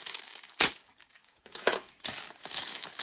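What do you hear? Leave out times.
Clear plastic packaging bag crinkling and tearing as a small product box is unwrapped by hand.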